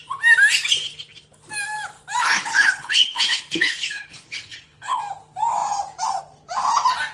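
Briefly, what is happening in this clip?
Baby squealing and laughing in a run of short, high-pitched bursts with gaps between them.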